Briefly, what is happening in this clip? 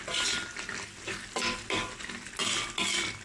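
Metal ladle stirring thick sambal in a metal wok, scraping and knocking against the pan in about a dozen irregular strokes, over a faint sizzle of the simmering sauce.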